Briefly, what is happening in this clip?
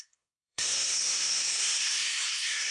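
INGCO angle grinder with a thin cut-off disc cutting into a steel knife blank, a harsh grinding hiss over the motor's whine.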